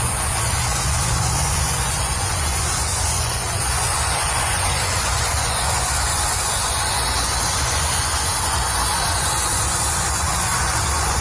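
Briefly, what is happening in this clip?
Spray gun hissing steadily as it lays heavy lines of water-based glue (gilding adhesive), with a low motor hum underneath.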